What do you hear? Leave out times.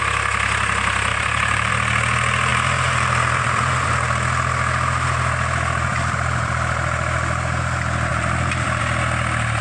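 Swaraj tractor's diesel engine running steadily under load as its steel cage wheels churn through flooded mud while puddling the field.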